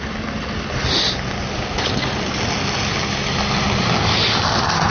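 Snow shovel scraping and pushing through snow, with a short scrape about a second in and another about four and a half seconds in, over a steady low hum.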